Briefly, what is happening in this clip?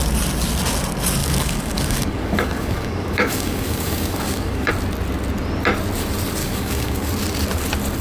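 A kitchen knife cutting red dragon fruit and knocking on a wooden cutting board.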